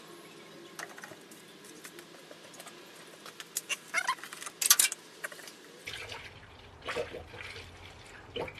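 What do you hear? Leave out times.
Scattered clicks, taps and plastic clatter as a coolant-filling funnel kit is handled: adapters picked from their plastic case and the funnel fitted onto the radiator filler neck.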